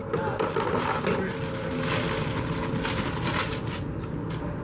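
Cone air filter being handled and worked onto the end of a metal cold-air-intake pipe. A few light knocks and clacks in the first second or so, then a stretch of rubbing and scraping, then a few scattered small clicks.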